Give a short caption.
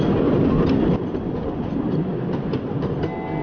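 Small diesel ride-on miniature train running along its track, its rumble and rattle heard from aboard.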